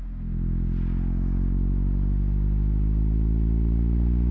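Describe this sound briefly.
1994 Nissan Primera P10's 1.6-litre four-cylinder engine under way. The revs sink slowly.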